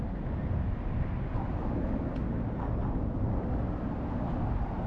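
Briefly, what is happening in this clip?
Road traffic heard from a bicycle in a bike lane: cars and trucks running alongside in slow, queued traffic, a steady wash of engine and tyre noise.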